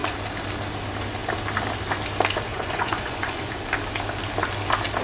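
Chicken wings deep-frying in hot palm oil: a steady sizzle with scattered crackling pops.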